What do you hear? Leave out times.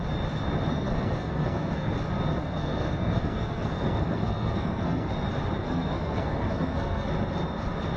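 Steady, loud running noise of a large marine diesel engine in an engine room.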